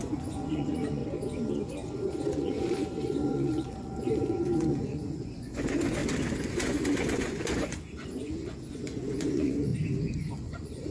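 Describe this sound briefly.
A flock of fancy pigeons cooing continuously, many low coos overlapping.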